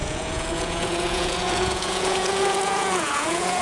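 High-speed RC offshore catamaran's electric brushless motor (a Neu 2215 kV on 8S driving a 60 mm three-blade propeller) whining at full throttle. The whine climbs slowly in pitch, then drops sharply about three seconds in as the boat runs past close by.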